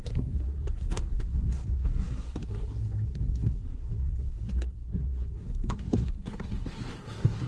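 Thumps and knocks of boots and gear on an inflatable zodiac boat's rubber hull as soldiers shift and climb about, over a steady low rumble.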